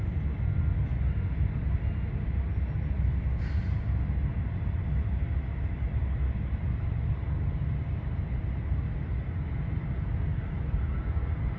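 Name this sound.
jet airliner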